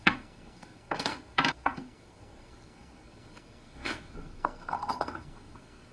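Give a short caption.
Small polished brass sprayer fittings being handled and set down on a wooden workbench: a series of light knocks and clicks.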